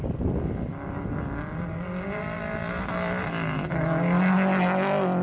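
Rally car engine running hard at high revs as the car comes past close by, growing louder to its loudest about three and a half seconds in, then falling away sharply near the end.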